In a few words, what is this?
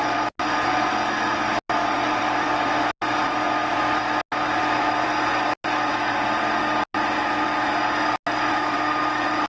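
grinding mill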